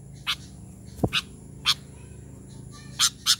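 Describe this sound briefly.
Sooty-headed bulbul (kutilang) giving short, sharp chip calls at irregular intervals, often in quick pairs or threes, over a faint steady low hum.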